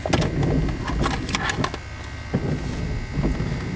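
A pen scratching on paper while a note is written, with paper rustling: a quick run of short scratchy strokes in the first two seconds, then a few more, over a low steady rumble.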